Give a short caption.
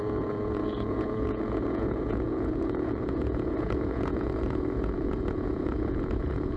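1996 Yamaha Wave Raider's 1100 cc two-stroke triple running at speed on the water.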